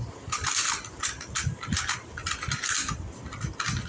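Two 2x2 puzzle cubes turned quickly by hand during a speed solve: irregular plastic clicks and short scraping rattles of the layers, several a second.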